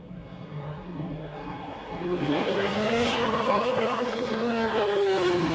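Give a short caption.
Racing car engines, from open sports prototypes and a single-seater, revved hard through quick gear changes as they pass close by. The engine note climbs and drops repeatedly.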